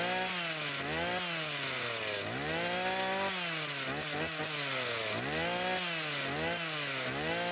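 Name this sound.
brush cutter engine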